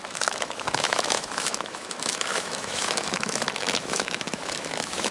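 Newspaper crinkling and rustling, a run of uneven crackles, as a whole stuffed fish is rolled up in it by hand.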